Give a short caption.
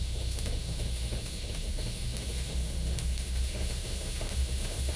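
Minced garlic sizzling in hot oil in a wok, stirred with a spatula that scrapes and taps against the pan now and then.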